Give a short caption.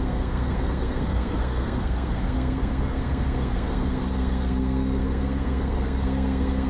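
BMW GS motorcycle's boxer-twin engine running at a steady road speed, its pitch shifting slightly now and then, under a constant rush of wind and road noise.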